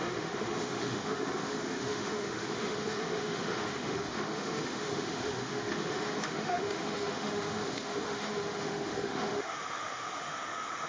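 Steady, noisy roar of a busy cooking area, with voices in the background. About nine and a half seconds in it drops and changes to a thinner, steady hiss.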